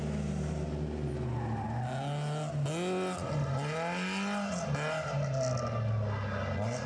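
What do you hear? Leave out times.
Rally car engines at full throttle through a tight bend, the revs climbing and dropping again and again with quick gear changes. A BMW E30 slides sideways through the corner, its tyres sliding on the tarmac.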